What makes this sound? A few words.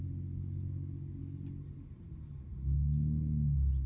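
car exhaust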